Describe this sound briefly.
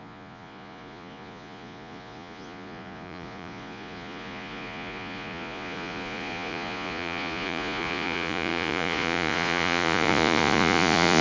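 Freight container train hauled by an EF66 electric locomotive approaching and passing.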